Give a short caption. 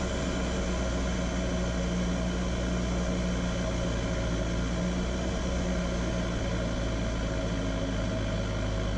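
4WD driving along a gravel track.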